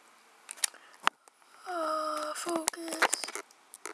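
Foil card-pack wrapper handled close to the microphone, giving a few sharp crinkling clicks, with a short mumbled voice about halfway through.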